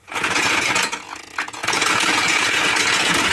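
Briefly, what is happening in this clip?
Addict-A-Ball plastic 3D maze sphere being shaken and turned in the hands, the small ball inside rattling fast against the plastic track and walls.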